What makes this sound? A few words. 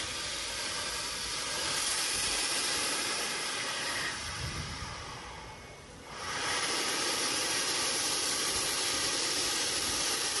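steam locomotive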